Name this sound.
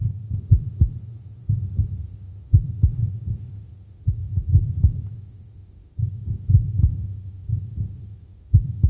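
pulse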